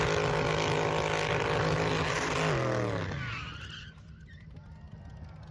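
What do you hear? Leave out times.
Burnout car's engine held at high revs while its tyres spin and smoke, the revs falling and climbing again several times.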